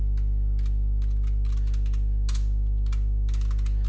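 Computer keyboard keys clicking at an irregular pace over a loud, steady electrical mains hum.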